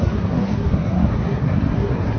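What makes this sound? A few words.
wind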